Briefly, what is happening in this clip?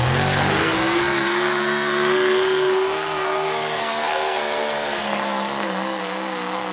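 Pro stock 4x4 pulling truck's engine at full throttle, dragging a weight-transfer sled.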